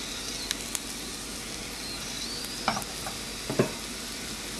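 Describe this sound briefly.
Gyoza frying in oil in a non-stick frying pan: a quiet sizzle, with soft taps and clicks as the dumplings are set into the pan.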